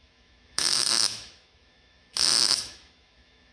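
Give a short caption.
MIG welder arc crackling and sizzling in about ten short bursts as tack welds are laid one after another around a steel patch plate in a truck frame.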